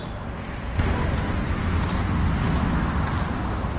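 Steady vehicle and road-traffic noise, a low rumble under an even hiss, which gets louder about a second in.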